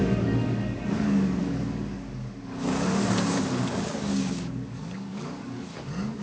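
Car engine revving up and down over and over as a drive wheel spins in loose sandy dirt, the car stuck. From about two and a half seconds in, the hiss of the spinning tyre throwing dirt joins the engine.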